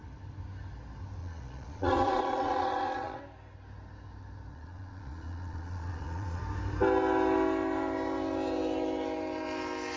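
Air horn of a CN diesel freight locomotive sounding a multi-note chord: a short blast about one and a half seconds in, then a long, louder blast from about halfway until near the end, the closing short-and-long of a grade-crossing signal. Under it the locomotive's diesel engine and the train rumble steadily, growing as it approaches and passes.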